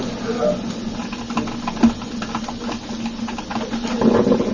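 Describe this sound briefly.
Mr. Coffee drip coffeemaker brewing: faint, irregular small pops and ticks as hot water sputters through, over a low steady hum.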